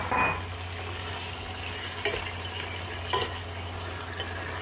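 Raw chicken pieces sizzling in hot oil with fried onions in a nonstick pot while a wooden spatula stirs them. The spatula knocks against the pot twice at the start, which is the loudest moment, and a couple more times later.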